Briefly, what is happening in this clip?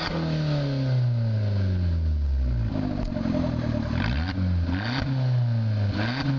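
A BMW i8's 1.5-litre turbocharged three-cylinder engine accelerating hard through the gears, heard from inside the cabin, its pitch climbing with two upshifts.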